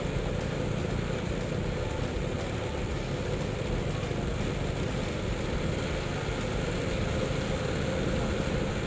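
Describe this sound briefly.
Motorcycle running steadily as it is ridden slowly along a dirt track, its engine mixed with road and wind noise.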